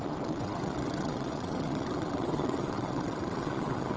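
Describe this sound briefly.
Motors of wooden fishing boats running steadily, mixed with the wash of choppy sea.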